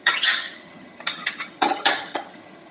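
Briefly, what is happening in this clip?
A metal utensil tapping and scraping against a stainless steel frying pan in several sharp, ringing clinks, as crushed garlic is knocked off into the pan.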